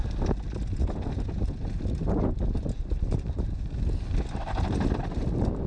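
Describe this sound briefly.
Downhill mountain bike running fast over a loose gravel trail: tyres crunching and the bike rattling and knocking over bumps, with a steady low rumble of wind on the action camera's microphone.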